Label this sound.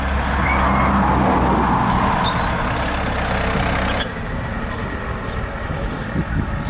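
tractor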